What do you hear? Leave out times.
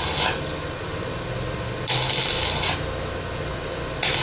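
Three bursts of hiss, each starting and stopping abruptly.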